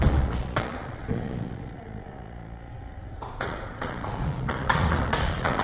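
Table tennis ball clicking off paddles and the table: a few sharp clicks at the start, a quiet gap in the middle, then a rally that picks up in the second half with clicks coming about every half second.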